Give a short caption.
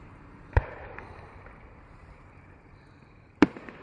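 Aerial fireworks going off.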